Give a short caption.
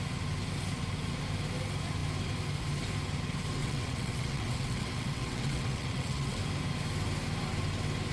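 Small engine of a Chinese-made mini excavator running steadily.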